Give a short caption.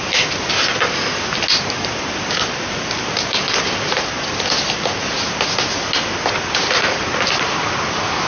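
A sheet of printer paper being folded and creased by hand: scattered rustles and crinkles with sharp creasing snaps.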